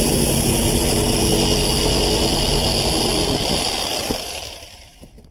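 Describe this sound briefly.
Reciprocating saw running steadily as it cuts the exhaust vent opening through the house wall's sheathing.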